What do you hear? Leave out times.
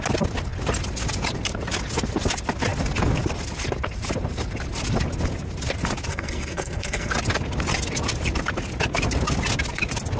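Scattered light clinks and knocks of burnt scrap metal being handled as melted aluminum is pulled out of the steel of burnt motor rotors.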